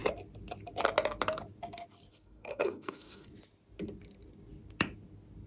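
Small pink plastic case being handled and worked open by hand: a run of sharp plastic clicks and crackles, with one loud snap about five seconds in.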